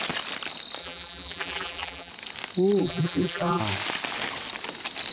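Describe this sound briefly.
Night insect chorus, crickets trilling steadily in one high-pitched band, with scattered rustles and crackles of dry leaves and undergrowth.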